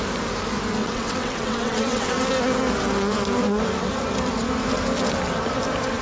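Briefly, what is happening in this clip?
Honeybees buzzing in a steady drone that wavers slightly in pitch.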